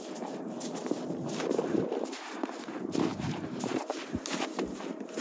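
Horses walking through snow close by: faint, irregular hoof footfalls.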